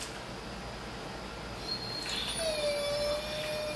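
A dog whining: one long, steady, high whine that starts about two-thirds of the way in, after a quieter stretch.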